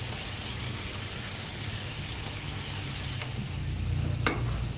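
Food frying with a steady sizzle, and one sharp click near the end.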